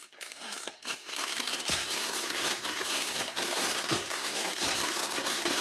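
Plastic zipper storage bag crinkling and rustling steadily as it is handled and shaken with chicken thighs and dry seasoning inside, starting about a second in.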